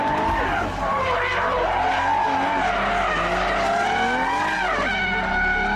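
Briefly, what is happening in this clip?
Drift car engine revving hard, pitch rising and falling over and over as the car slides, with tyres skidding on the asphalt.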